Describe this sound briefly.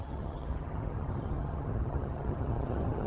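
Steady low rumble of road traffic on the overpass directly above, without breaks or sharp sounds.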